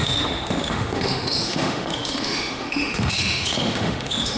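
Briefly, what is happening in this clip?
A basketball bouncing and sneakers squeaking on a hardwood gym floor as players cut and move: dull thuds mixed with many short, high squeaks.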